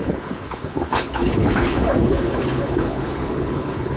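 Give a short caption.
Toronto TTC Flexity Outlook low-floor streetcar rolling slowly past: a steady low rumble, broken by several sharp, unevenly spaced clacks from the wheels on the track.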